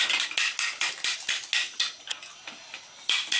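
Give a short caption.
Chunky plastic toy bricks being banged hard with another brick and knocked apart.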